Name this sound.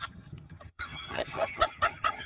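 cat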